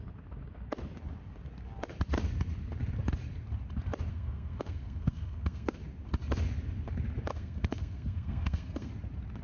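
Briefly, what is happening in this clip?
A professional fireworks display: a rapid, irregular series of sharp bangs from aerial shells and launches, over a continuous low rumble.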